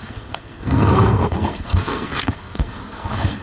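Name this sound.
paper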